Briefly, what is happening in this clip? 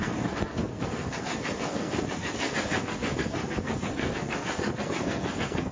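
A passenger train hauled by a 4F steam locomotive running along, heard from an open carriage window. The carriage wheels clatter over the rail joints amid rushing air noise.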